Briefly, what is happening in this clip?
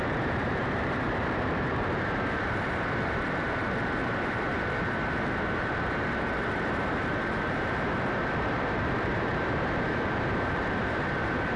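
Radio-controlled model airplane in flight, heard from its onboard camera: the motor and propeller running steadily with a thin high whine over a heavy rush of air noise.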